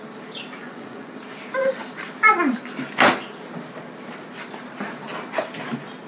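An Alaskan Malamute and a pit bull puppy play-fighting: short whining yelps about one and a half seconds in, one falling in pitch, then a single sharp loud sound about half a second later.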